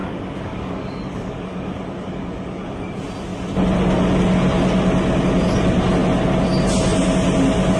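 Log debarking machine running as a log passes through it: a steady mechanical drone with a constant low hum, which jumps abruptly louder about three and a half seconds in.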